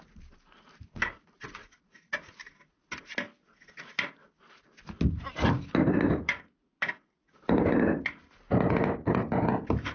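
Bricks being set down and knocked into place while the first course is levelled: a run of short knocks and clicks, then, from about four and a half seconds in, two longer stretches of rough scraping and grinding of brick on brick and mortar.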